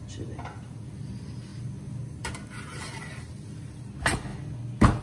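Sharp knocks and clinks of cookware at an iron tawa griddle: one about two and a half seconds in, then three closer together near the end. A low steady hum runs underneath.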